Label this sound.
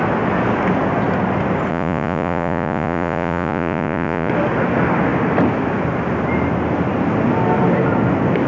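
traffic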